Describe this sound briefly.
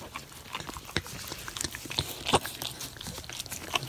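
Pembroke Welsh Corgi mother licking her newborn puppy.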